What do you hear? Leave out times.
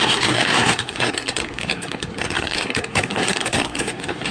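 Thin clear plastic packaging bag crinkling and crackling as hands rummage in it.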